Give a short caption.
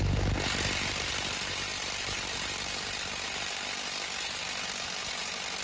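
Impact wrench hammering continuously on the crankshaft bolt of a 3.6 L Pentastar V6, trying to break loose the harmonic balancer's retaining bolt.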